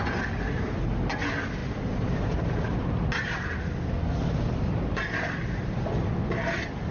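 Metal wok shovel scraping through hot quartz sand and chestnuts in a large iron wok, a rasping, rattling sweep about every second or two, five times. This is hand stir-frying of chestnuts in sand, which carries the heat to them.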